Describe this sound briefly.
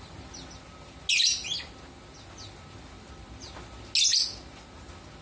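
Caged lovebirds calling.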